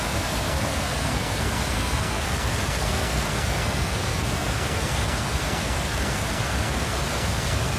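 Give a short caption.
Fast, muddy water rushing in a concrete canal and churning into a culvert mouth: a loud, steady, unbroken rush of turbulent water.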